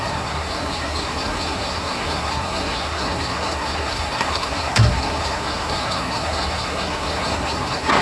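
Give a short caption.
John Deere 850K crawler dozer's diesel engine idling steadily, with a fast light ticking over the hum. A few sharp knocks and clunks break in.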